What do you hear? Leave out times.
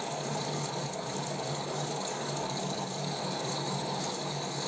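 Metal lathe running steadily, its chuck spinning a hydraulic cylinder rod end, with a constant low hum under an even mechanical whir. It starts abruptly a moment in.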